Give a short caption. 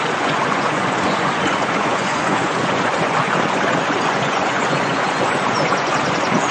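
Steady flowing water, like a stream running into a pool, with a few faint high chirping trills now and then.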